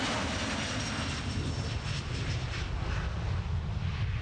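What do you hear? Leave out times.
Boeing 737-500's twin CFM56 turbofans spooling up to takeoff power.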